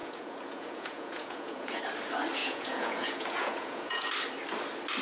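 Spoons scraping and clinking against a bowl and a baking tray as prune filling is spooned onto dough, in scattered small clicks and scrapes, with a few louder clinks about four and five seconds in.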